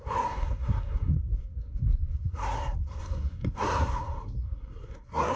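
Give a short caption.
A climber breathing hard from exertion.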